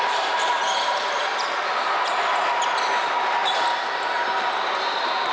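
Basketball game in a gym: a ball bouncing on the court and short, sharp squeaks and knocks over a steady background of crowd noise in the hall.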